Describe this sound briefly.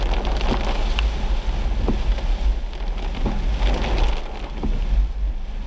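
Heavy rain pelting a moving car's windshield and roof, heard from inside the car, over a steady deep rumble of the car on the wet road.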